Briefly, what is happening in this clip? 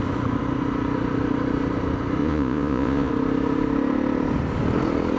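Single-cylinder Honda dual-sport motorcycle engine running steadily at cruising speed on a gravel road, the note dipping briefly a few times as the throttle eases and picks up.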